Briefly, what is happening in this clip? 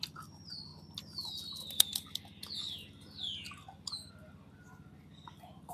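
Crisp lettuce leaves crackling as they are picked and torn, with small wet mouth clicks from chewing.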